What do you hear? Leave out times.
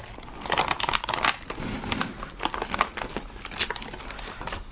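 A clear plastic food bag crinkling and rustling as it is handled and cooked crayfish are shaken out of it onto a plate, in irregular crackles and clicks.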